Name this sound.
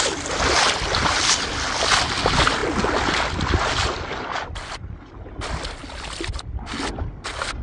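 waves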